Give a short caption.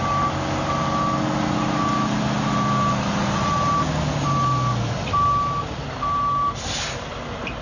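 Heavy tow truck backing up, its reversing alarm beeping regularly over the steady running of its diesel engine.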